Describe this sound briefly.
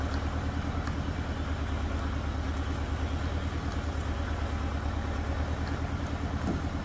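Engine running steadily at a low, even speed, heard from inside a car, with a few faint knocks.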